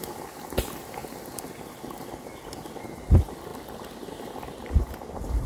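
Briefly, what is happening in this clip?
Log campfire burning with a steady crackle, and a lidded pot on it at the boil.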